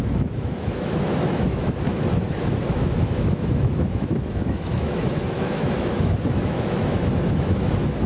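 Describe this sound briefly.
Strong wind buffeting the microphone over the steady rush of heavy seas and the wash along a tall sailing ship's hull as it runs before a gale.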